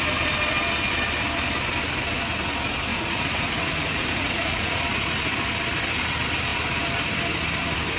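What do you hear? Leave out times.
Band sawmill running steadily, its blade ripping lengthwise through a trembesi (rain tree) cant, with a steady hiss from the cut over the hum of the mill's drive.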